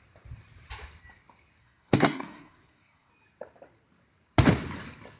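Aerial firework shells bursting: two loud booms about two and a half seconds apart, each trailing off in an echo, with smaller pops in between.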